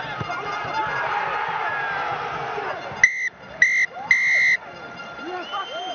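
Referee's whistle blown three times about three seconds in, two short blasts and then a longer one: the full-time whistle ending the match. Before it, a commentator's voice over crowd noise.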